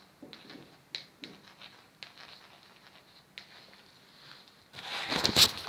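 Handling noise from a phone held in the hand: faint scattered taps and clicks. About four and a half seconds in, loud rustling and knocks as the phone is moved and set down.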